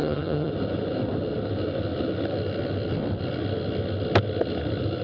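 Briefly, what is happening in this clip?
Steady rumbling noise picked up by a bicycle-mounted camera as the road bike coasts slowly to a stop.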